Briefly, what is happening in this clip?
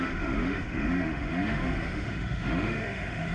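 Motocross bike engine revving hard and dropping back again and again as it is ridden around a dirt track, heard from the bike itself with wind noise on the microphone.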